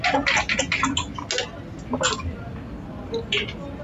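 Backgammon checkers and dice clicking on a wooden board: a quick run of clicks in the first second and a half, then a few single clicks spread apart.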